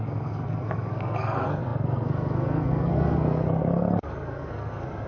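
Motorcycle engine running steadily while riding, with wind and road noise, heard from on the bike. The engine note builds slightly, then the sound drops and changes abruptly about two-thirds of the way through.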